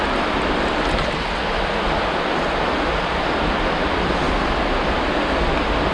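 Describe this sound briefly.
Steady rushing of flowing river water, with wind rumbling on the microphone.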